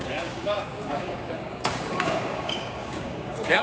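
Badminton racket hits on a shuttlecock: two sharp cracks about two seconds in, a fraction of a second apart, over voices in the hall. Near the end there is a louder gliding squeak.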